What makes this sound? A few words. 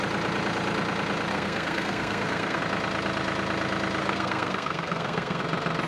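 tractor engine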